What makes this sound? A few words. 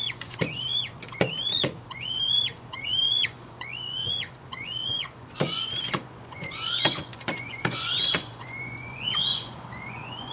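goshawk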